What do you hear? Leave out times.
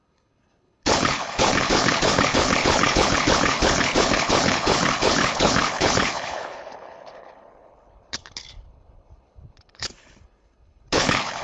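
Grand Power K100 9 mm pistol firing L7A1 ball ammunition: a single shot.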